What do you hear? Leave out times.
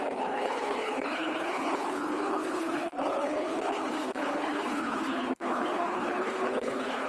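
Several 600cc micro sprint cars' high-revving motorcycle engines racing around a dirt oval, their pitches overlapping and rising and falling constantly as they lift and accelerate through the turns.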